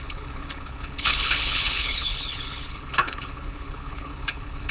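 Cordless impact wrench run once for about a second and a half on a wheel bolt, its whine falling in pitch as it slows. Afterward come a few sharp clinks of steel nuts and bolts being handled.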